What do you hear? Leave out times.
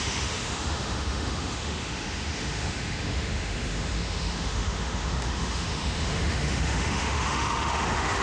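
City street traffic rumbling steadily.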